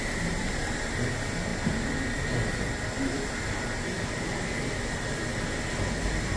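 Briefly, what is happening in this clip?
Steady room ambience of a barbershop: a constant high-pitched whine and a low rumble, with a few faint clicks now and then.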